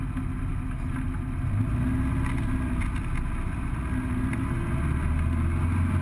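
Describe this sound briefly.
Dune buggy's 2180cc air-cooled VW flat-four engine pulling hard down a quarter-mile drag strip, heard from the open cockpit. The note dips and climbs again a few times as it goes up through the gears.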